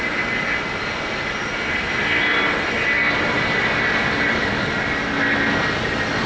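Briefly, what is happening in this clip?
Airbus A330-323 jet engines at takeoff thrust through the takeoff roll, lift-off and climb-out.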